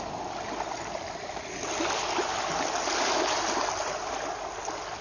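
Small wake waves from a passing powerboat lapping and trickling over a stony lakeshore, with small splashes and pebble clicks.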